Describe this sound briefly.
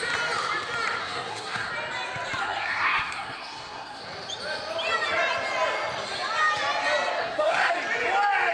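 A basketball bouncing on a hardwood gym floor as it is dribbled, under voices calling out, all echoing in a large gym.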